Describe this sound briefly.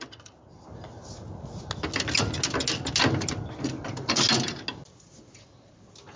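Small hammer tapping on the steel hitch of a walk-behind tractor while a potato digger is coupled on.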